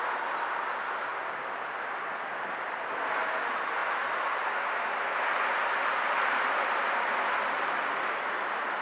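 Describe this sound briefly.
A steady rushing noise from a covered hopper freight car being shoved slowly along a yard track during switching, mixed with traffic.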